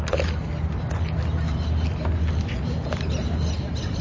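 Deer eating snacks from a person's hand, with a few short crunching sounds over a steady low rumble.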